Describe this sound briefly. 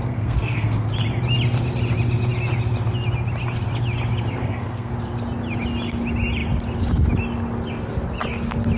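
Several birds chirping and calling throughout, over a steady low hum.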